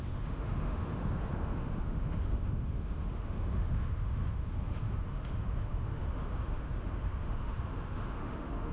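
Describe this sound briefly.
Wind buffeting the microphone of a helmet-mounted camera on a moving bicycle, a steady low rumble.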